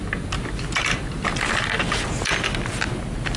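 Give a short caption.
Steel socket bayonet drawn from its leather scabbard and fitted onto a musket's muzzle.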